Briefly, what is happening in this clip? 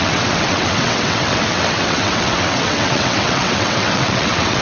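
River water rushing over rocks in rapids: a steady, unbroken noise of white water.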